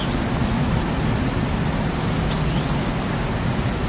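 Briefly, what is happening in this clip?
Rural outdoor ambience: small birds chirping in short clusters of quick notes, over a low steady hum, with sharp high ticks now and then.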